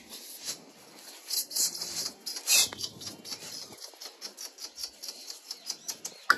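Doberman puppies' paws pattering and scuffing on a concrete floor as they scramble and play, a run of faint, quick little ticks.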